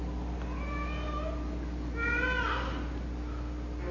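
Two faint, high-pitched cries from off the microphone, about a second in and again after two seconds, the second falling in pitch at its end.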